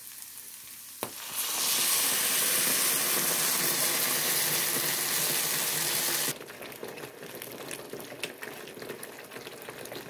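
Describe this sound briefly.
Bamboo shoots and baby corn sizzling in a nonstick frying pan while a metal spoon stirs them.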